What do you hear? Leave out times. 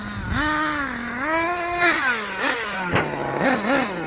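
Thunder Tiger MTA4 S50 RC monster truck's small nitro engine revving up and down in quick bursts of throttle.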